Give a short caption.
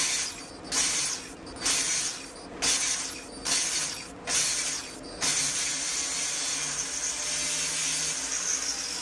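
Steel-fabrication noise: power tools working on steel stock, mostly continuous.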